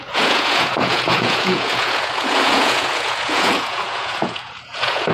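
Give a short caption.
Clear plastic wrapping around a gown rustling and crinkling as it is handled, with several sharp crackles.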